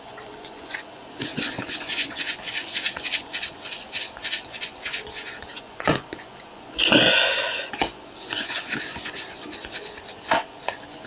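A stack of baseball trading cards being flicked through by hand, each card sliding off the next with a quick, light scrape. The flicks come in rapid runs of several a second, with a few sharper clicks among them.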